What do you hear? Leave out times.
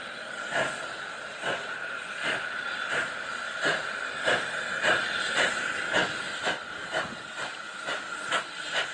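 SE&CR O1 class 0-6-0 steam locomotive No. 65 pulling away with its train: exhaust beats start slow and quicken steadily as it gathers speed, over a steady hiss of steam.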